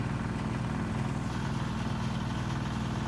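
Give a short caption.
Mobile palm oil screw press running steadily under load as it crushes loose palm fruits, with a constant mechanical hum from its drive.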